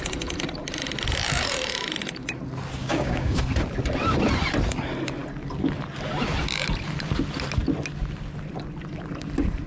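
Fishing rod and reel in use while a big striped bass is on the line: a quick run of reel clicks at the start, then scattered sharp knocks and clatter on the boat, with two brief rushes of hiss.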